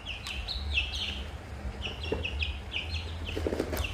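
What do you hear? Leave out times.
Many young chicks peeping continuously in quick, high chirps, over a steady low hum.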